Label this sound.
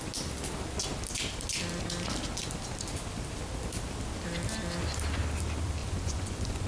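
dog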